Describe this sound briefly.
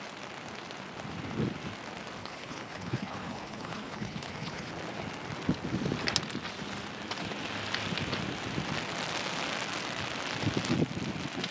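Steady hiss of rain and wind on the microphone, with irregular low buffeting thumps scattered through.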